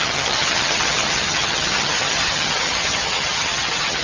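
Steady rain falling: an even hiss with no distinct drops standing out.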